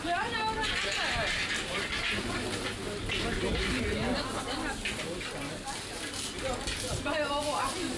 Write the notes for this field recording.
wochenmarkt, morgens im frühjahr 07, gang durch verschiedene stände, gespräche, schritte auf kopfsteinpflaster, windgeräusche, soundmap nrw: social ambiences/ listen to the people - in & outdoor nearfield recording